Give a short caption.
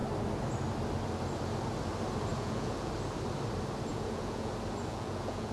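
Steady outdoor ambience: a constant low rumbling hum with faint, short high chirps scattered throughout.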